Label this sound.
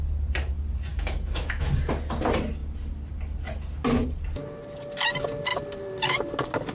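tape measure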